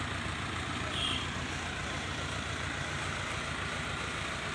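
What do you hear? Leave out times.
The diesel engine of an Escorts Hydra 14 mobile crane runs steadily with a fast, low throb while the crane carries a heavy suspended steel tank.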